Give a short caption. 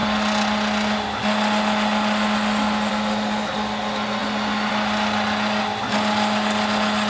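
Stepper motors of a Hypercube Evolution CoreXY 3D printer, running on steel shafts and linear bearings and driven by genuine Allegro A4988 drivers at reduced current, hum and whine in shifting tones as the print head moves.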